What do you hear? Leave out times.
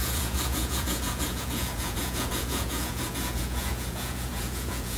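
Colored pencil scratching back and forth on paper in continuous shading strokes, over a low steady hum.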